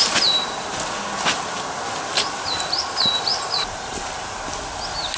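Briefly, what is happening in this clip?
A small songbird calling in three short runs of quick, repeated high chirps. A few sharp cracks and crunches come between them.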